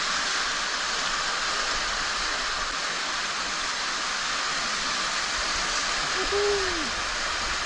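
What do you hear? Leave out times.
Fast-flowing river water rushing steadily.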